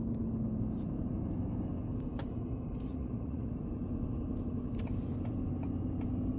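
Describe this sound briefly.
Road vehicle driving at speed, heard from inside the cab: a steady engine and road-noise drone whose pitch shifts in steps and which grows gradually louder. A few light clicks sound over it.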